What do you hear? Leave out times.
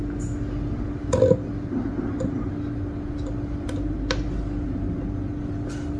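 Steady low hum with a few scattered small clicks and knocks.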